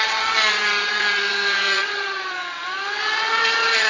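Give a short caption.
Handheld electric planer running over a curved wooden frame: a steady high motor whine over the hiss of the blades shaving wood.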